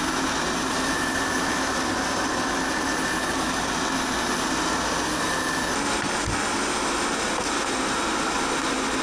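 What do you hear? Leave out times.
Xiaomi Mi Robot Vacuum Mop Pro robot vacuum running steadily as it drives across the floor.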